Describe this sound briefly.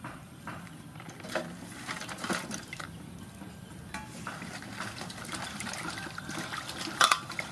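Hands washing green onions and a carrot in a metal basin of water: splashing and sloshing, with a few sharp knocks against the basin. It opens with the tail of a pour of water into the basin.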